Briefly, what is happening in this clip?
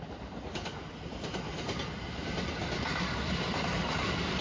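A 285 series Sunrise Express sleeper electric train passing at track level.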